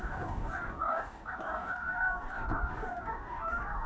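Snow geese calling: a dense chorus of many short, overlapping honks that never lets up.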